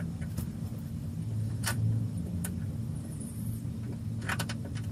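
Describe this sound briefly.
Scattered small clicks and taps from hand work on a car fender mirror mount being fitted.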